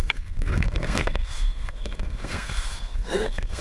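Loud, uneven rumbling and rustling on a handheld microphone as it is held and moved about.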